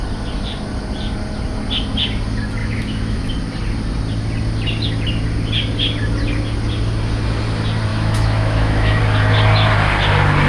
卓蘭鎮第三公墓, Miaoli County - A variety of bird sounds
Birds sound, Next to the grave, A variety of bird sounds, Binaural recordings, Sony PCM D100+ Soundman OKM II